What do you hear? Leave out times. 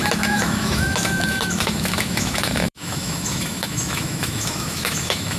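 Rain falling on a tarp.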